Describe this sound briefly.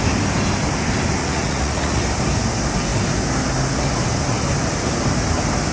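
Steady road traffic noise from cars passing along a wide multi-lane city road, an even rushing hum with no clear tones.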